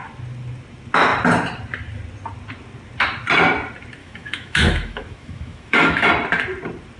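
A frying pan knocking and clattering on the gas stove as it is set down and shifted: about seven sharp knocks, mostly in pairs, each with a short ring.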